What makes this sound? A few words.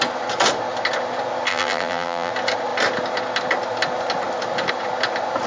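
brake cable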